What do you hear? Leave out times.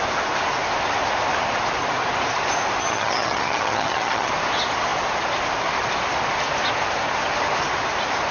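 A steady, even hiss, with a few faint, brief high bird chirps over it.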